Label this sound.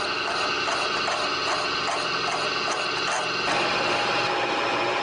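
milling machine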